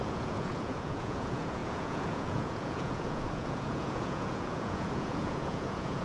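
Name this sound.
river rapids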